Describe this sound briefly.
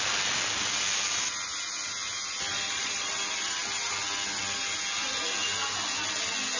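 Benchtop ultrasonic cleaner running: a steady, high-pitched hiss and buzz from its water bath as a sample tube is held in it to be sonicated.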